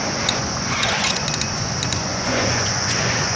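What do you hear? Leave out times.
Spinning reel being worked while playing a hooked carp, giving faint, irregular metallic clicks, over a faint low hum.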